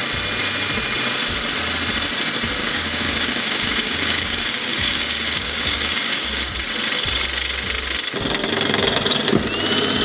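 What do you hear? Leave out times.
Power drill boring a hole through metal roof flashing with a twist bit: the motor spins up with a rising whine into a steady, loud, hissing grind.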